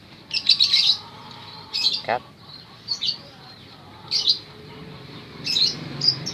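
Small birds chirping: short high-pitched chirps, about one a second.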